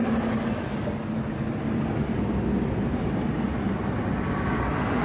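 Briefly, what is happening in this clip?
Steady motor-vehicle noise: an engine running close by, with highway traffic behind it.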